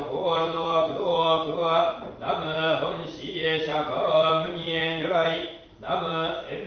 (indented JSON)
{
  "title": "Kamakura Kencho-Ji Ryuo-den",
  "date": "2011-11-18 15:00:00",
  "description": "Chanting and bells, Zen Buddhism class, Ryuo-den hall, Kencho-Ji temple, in Kamakura town. Recorder LS-10",
  "latitude": "35.33",
  "longitude": "139.56",
  "altitude": "48",
  "timezone": "Asia/Tokyo"
}